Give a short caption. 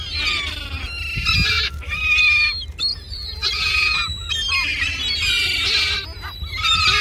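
A large flock of gulls being fed, calling over one another without pause in a dense chorus of short cries, with a low rumble underneath.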